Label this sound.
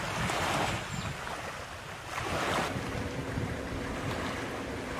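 waves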